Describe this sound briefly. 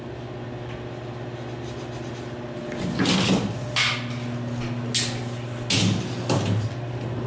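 Knocks, taps and scrapes of handling a sheet of XPS foam insulation board and a tape measure, over a steady low electrical hum.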